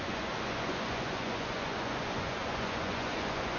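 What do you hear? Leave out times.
Silt-laden mountain river in flood, its turbulent water rushing past in a steady, loud roar.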